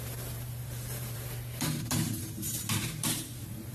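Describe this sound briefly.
Hand tools and metal engine parts clinking and clanking while an engine block is taken apart.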